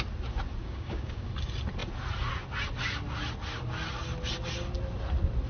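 Palms rubbing and smoothing new headliner fabric down onto a headliner board coated with contact adhesive, a run of short brushing strokes strongest from about one and a half seconds in. The fabric is being massaged outward from the center to press the air out of the contours as the glue tacks.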